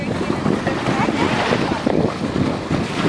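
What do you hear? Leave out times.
Wind buffeting the microphone, over small waves washing onto a sandy shore.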